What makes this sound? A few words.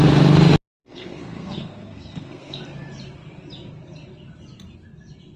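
vehicle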